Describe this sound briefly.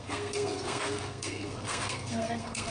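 Thick curry simmering and bubbling in a metal kadai.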